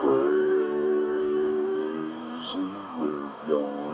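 A person's voice singing or humming wordless notes: one long held note of about two seconds, then several short notes that bend in pitch.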